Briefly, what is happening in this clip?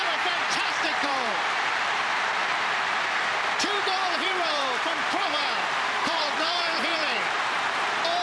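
Large stadium crowd cheering and clapping after a goal, with many voices shouting over a steady wash of applause.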